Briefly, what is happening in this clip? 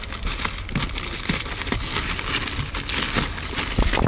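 Thin plastic wrapping crinkling and crackling as a new pleated cabin pollen filter is handled and pulled from its packaging.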